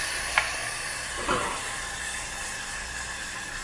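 Honey, mandarin zest and liqueur sizzling softly in a small saucepan over a gas flame, a steady hiss that slowly fades, with a faint click about half a second in.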